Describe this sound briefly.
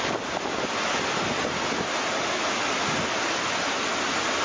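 A large waterfall pouring into a churning plunge pool, a steady rush of falling water that never lets up.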